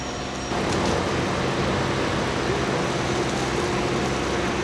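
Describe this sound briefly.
The engine of a Typ 6510/6520 aquatic weed-harvesting boat running steadily while its conveyor lifts and drops cut weed.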